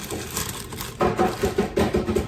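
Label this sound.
plastic bag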